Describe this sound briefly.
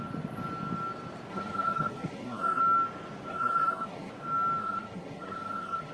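Construction equipment's back-up warning alarm beeping.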